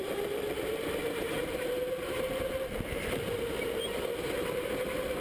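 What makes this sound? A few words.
go-kart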